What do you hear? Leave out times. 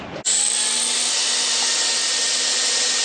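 Electric angle grinder with an abrasive disc, running steadily against an exhaust V-band flange to grind its warped face flat.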